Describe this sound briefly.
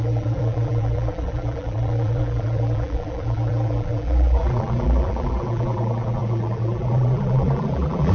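BMW Z4 G29's 2.0-litre four-cylinder engine through a Guerrilla Bypass exhaust with the bypass valves open and the mid muffler deleted.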